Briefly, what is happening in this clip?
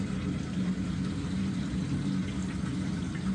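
Steady running water and low hum from a reef aquarium's water circulation, with a faint steady tone and a few faint ticks.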